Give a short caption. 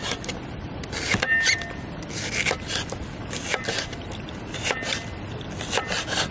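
Kitchen knife slicing a red pepper on a bamboo cutting board.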